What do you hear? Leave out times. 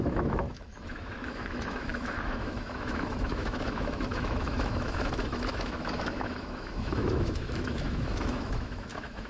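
Mountain bike ridden down a downhill trail: tyres rolling and the bike rattling over rough ground, rising and falling with the terrain.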